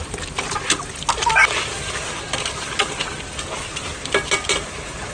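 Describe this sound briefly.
A ladle stirring raw beef chunks through thick chili paste in an aluminium pot, with irregular wet squelches and clinks and knocks against the pot.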